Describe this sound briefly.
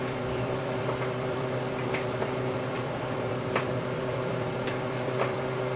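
A steady mechanical hum of several low tones runs throughout. Over it come light clinks, knocks and scrapes of a bowl being emptied into a stainless steel stockpot.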